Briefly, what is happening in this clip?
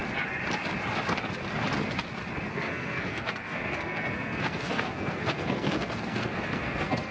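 Steady hiss of static from a 2-metre FM radio's speaker on an empty channel, with no station coming through.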